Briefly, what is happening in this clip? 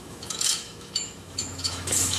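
Motorcycle wheel spokes clinking against each other and the hub as they are fed through the hub flange and laid over into place: about four light, separate metallic clinks.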